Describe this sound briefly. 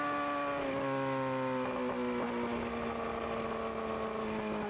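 A 2018 Yamaha R6's inline-four engine through an Akrapovic full-system exhaust, ridden hard on track. Its pitch climbs and falls again and again with the throttle and the gear changes.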